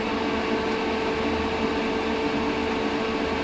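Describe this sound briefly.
Steady drone of an electric fan running.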